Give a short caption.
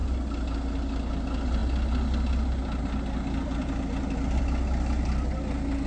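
Steady low rumble of a running vehicle, even throughout with no knocks or rhythm.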